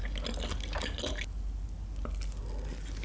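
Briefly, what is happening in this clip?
Close-miked chewing of raw beef tartare (yukhoe): wet mouth sounds with soft clicks and smacks, coming in three bunches, over a low steady hum.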